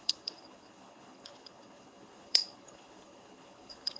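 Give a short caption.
Small diagonal cutters snipping off component leads on a circuit board.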